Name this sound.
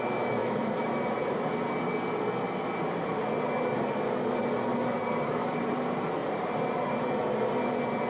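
vacuum cleaner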